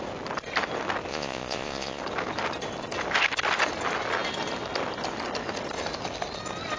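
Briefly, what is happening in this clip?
Mountain bike ridden fast over a dirt singletrack, heard from a camera mounted on the bike or rider: constant rattling of the frame and chain with many sharp clicks and knocks from rocks and roots, over tyre noise on dirt and wind on the microphone.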